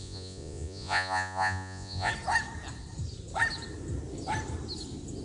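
A dog barking in short, fairly high-pitched barks, about six of them spread over the middle few seconds.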